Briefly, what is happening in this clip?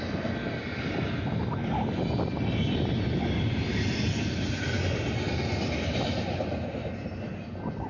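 BNSF double-stack intermodal freight cars rolling past on the mainline: a steady rumble of steel wheels on rail with a faint high whine.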